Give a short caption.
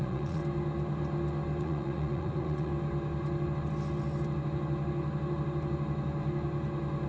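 Twin Continental geared, turbocharged six-cylinder piston engines of a Cessna 421 Golden Eagle running steadily at low power, heard from inside the cockpit as a constant droning hum while the plane rolls on the ground at night.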